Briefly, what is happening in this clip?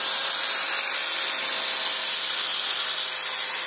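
Buildskill angle grinder with a sanding disc running steadily while the disc sands a carved wooden plow piece: a steady, hissy rasp of abrasive on wood over a faint motor whine.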